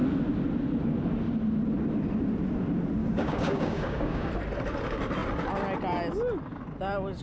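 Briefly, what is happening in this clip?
Wind rushing over the microphone and the rumble of a B&M floorless roller coaster train running at speed, steady and loud throughout. Riders yell out several times.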